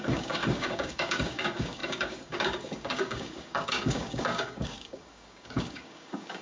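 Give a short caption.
Hand tool clicking in short, irregular strokes as the screw on a scooter exhaust's silencer clamp is turned and tightened.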